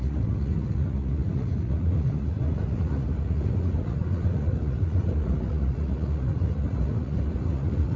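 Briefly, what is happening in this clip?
Electric train with a ČD class 113 locomotive running steadily across a bridge, heard from on board: a continuous low rumble of wheels on rail and running gear.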